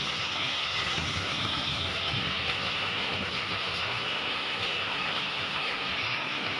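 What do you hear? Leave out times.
Heavy rain falling steadily.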